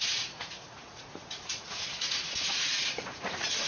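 Paper diagram sheets rustling as they are handled, in irregular hissy bursts with a few sharp clicks. The rustling is densest a little past the middle.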